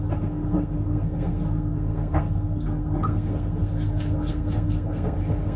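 Hands pressing and patting minced meat onto a wooden skewer: soft squishes and light pats, coming faster in the second half, over a steady low hum.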